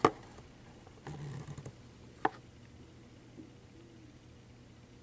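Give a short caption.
Hot Wheels blister packs, cardboard backing cards with clear plastic bubbles, handled in the hand.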